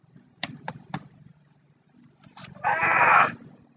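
A man's loud, strained yell of effort, about half a second long, as he throws a football. About a second earlier come three quick sharp taps.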